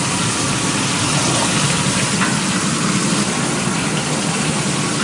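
Sliptong (small sole) frying in a pan: a steady sizzle.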